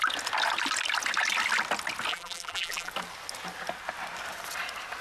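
Small live fish splashing in a plastic bucket of water, then water and fish tipped out into shallow river water with a run of splashes and trickling that thins out towards the end.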